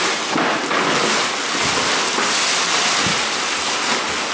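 Large black plastic trash bag rustling and crackling as it is rummaged through for presents, with a sharper crinkle about half a second in.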